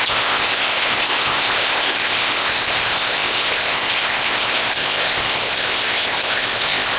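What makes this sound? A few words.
thunderstorm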